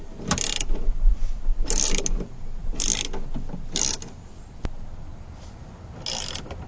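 Hand ratchet wrench clicking in about five short runs as it is swung back and forth, loosening the bolts that hold a racing seat's rails to the car floor.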